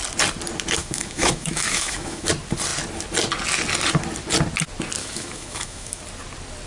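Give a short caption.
Hand kneading and squeezing mixed slimes, some full of foam beads, in a bowl: irregular crackling pops and squelches as air pockets burst.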